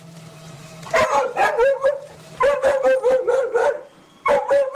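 A paper shredder's motor hums steadily. From about a second in, a small dog barks at it in three quick runs of high, yapping barks, several a second.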